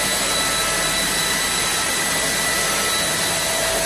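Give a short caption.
Homemade robot vacuum cleaner running, its brushless suction fan motor making a steady rush of air with a high whine whose pitch wavers slightly.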